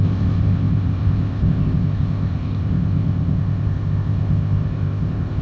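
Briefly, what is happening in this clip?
Toronto TTC Line 2 subway train running through a tunnel, heard from inside the lead car: a steady low rumble of wheels on rail.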